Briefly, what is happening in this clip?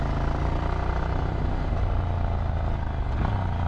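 Ducati Scrambler's 803 cc air-cooled L-twin running through a Termignoni exhaust while riding, its pitch falling and rising several times as the rider rolls off and back on the throttle and changes gear, with steadier stretches between.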